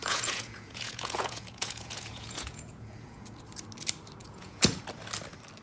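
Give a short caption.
Brass lock cylinders and their keys jangling and clinking as they are picked up and sorted by hand on a glass counter, in irregular handfuls with a few sharper clicks.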